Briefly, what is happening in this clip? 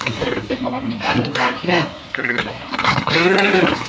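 Hooves of a pair of draught horses clip-clopping on a concrete road.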